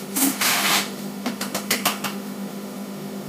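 Granulated sugar being scooped with a measuring cup and tipped into a bowl: a click, a short grainy rush of sugar about half a second in, then a few light clicks and taps of the cup.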